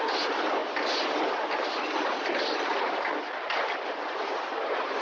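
Car body shop noise: a dense, continuous clatter and hiss of metalworking, with irregular metallic knocks throughout.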